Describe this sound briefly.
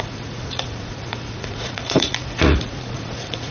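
Plastic blister pack of a mini iron plate being handled: scattered crinkles and light clicks.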